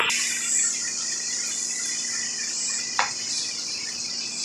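Steady high-pitched chorus of night insects, with one sharp click about three seconds in.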